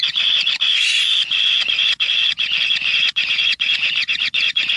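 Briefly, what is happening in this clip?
Kingfisher nestlings begging for food.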